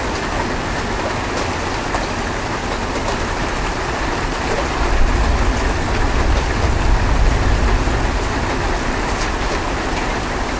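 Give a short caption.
Steady rain falling on surfaces, with rolls of thunder.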